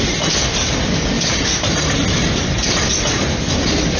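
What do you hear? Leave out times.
Laaeks double-deck car-transport wagons of a freight train rolling past: steady wheel-on-rail rumble with frequent clicking as the wheels pass over rail joints.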